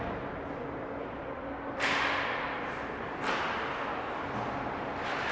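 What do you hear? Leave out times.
Ice hockey rink during play: sharp cracks of pucks and sticks striking the boards and ice, each echoing through the arena, over steady rink noise.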